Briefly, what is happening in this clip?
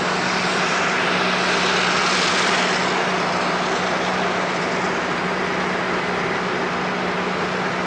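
Jet engines of a Swiss Airbus A330-300, Rolls-Royce Trent 700 turbofans, running steadily at low thrust as the airliner rolls and taxis: a steady rush with a low hum and a high whine.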